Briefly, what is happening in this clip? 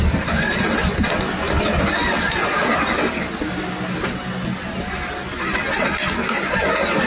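Small electric motors and geartrains of 1/12-scale MN RC crawlers driving slowly over loose rocky dirt, with scattered clicks of stones under the tyres.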